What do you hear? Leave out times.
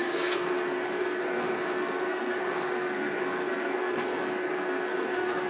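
Vectrix VX-1 electric scooter's battery charger starting up as charging begins.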